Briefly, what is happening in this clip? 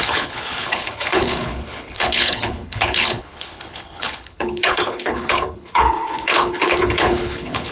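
Irregular clicks, clinks and knocks of hand tools and metal parts being handled while a fan clutch is fitted onto an engine's water pump.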